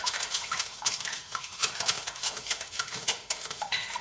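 A fork whisking beaten eggs and oil in a glass bowl, the tines clicking quickly and repeatedly against the glass.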